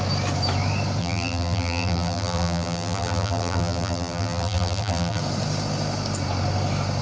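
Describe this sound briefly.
Diesel engines running steadily: a Swaraj 744 FE three-cylinder tractor idling and a JCB 3DX backhoe loader working its arm as it loads soil into the tractor's trolley. A few sharp knocks stand out over the steady hum.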